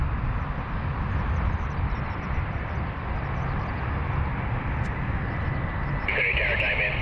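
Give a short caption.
ShinMaywa US-2 amphibian's four Rolls-Royce AE 2100J turboprops running on the ground, a loud, steady engine and propeller noise.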